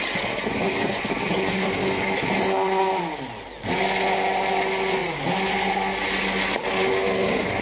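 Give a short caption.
Hand-held immersion blender motor running in a jar, re-emulsifying split mayonnaise with water.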